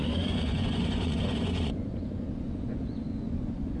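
Small engine running with a high whine over a low hum. The sound cuts off sharply about two seconds in, leaving a quieter low engine drone.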